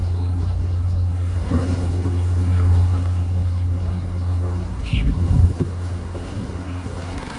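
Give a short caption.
Honeybees buzzing around an open hive as bee-covered frames are lifted out, with a few light knocks of wooden frames.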